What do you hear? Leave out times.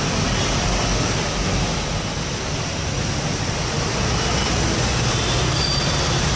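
Steady street traffic noise with a heavy low rumble.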